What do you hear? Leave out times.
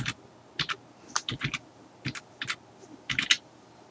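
Computer keyboard keys typed in quick, irregular runs of clicks while an email address is entered.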